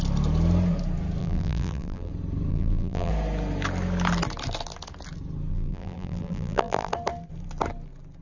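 A car tyre rolling slowly over small objects and crushing them, a white ball and then a plastic toy jet, over the low rumble of the car running. Plastic crunches and cracks come a few seconds in, and a quick cluster of sharp cracks about seven seconds in.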